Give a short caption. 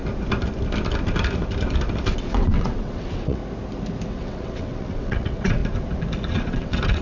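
Irregular small clicks, taps and scrapes of hands handling a computer CPU card while its heatsink screws are being fitted.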